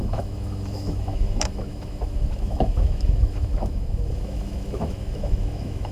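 Wind buffeting the microphone over open water, with a steady low hum and water against a bass boat's hull. A few light knocks and clicks come from rods and reels being worked on the deck.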